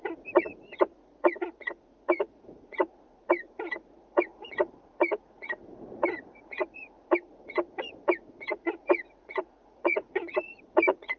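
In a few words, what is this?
falcon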